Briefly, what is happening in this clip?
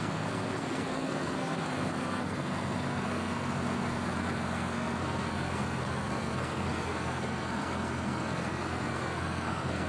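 Ford 3600 tractor's three-cylinder engine running steadily under the driver's seat as the tractor drives flat out on the road.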